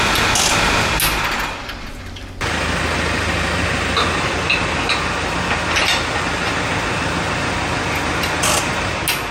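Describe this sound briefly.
Tractor engine idling steadily, with a few sharp metal clinks from the three-point hitch lift arms and implement pins as they are handled.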